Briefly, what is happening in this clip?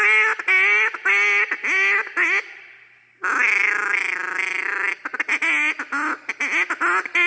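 Duck call blown by mouth.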